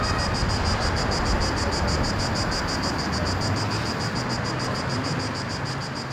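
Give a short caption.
Outdoor street ambience.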